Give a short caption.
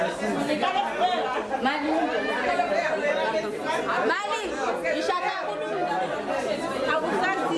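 Speech only: several people talking over one another, with a woman's voice amplified through a microphone among them.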